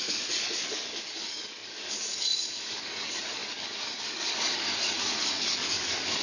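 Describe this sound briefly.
Loaded oil tank cars of a freight train rolling past, steel wheels clattering steadily on the rail. The clatter carries loud pounding from flat spots worn on the wheels.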